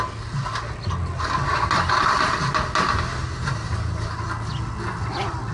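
Handling noise from a swamp cooler's metal louvered pad panel and its aspen pad being worked loose by hand: a rustling scrape with sharp knocks about two and three seconds in.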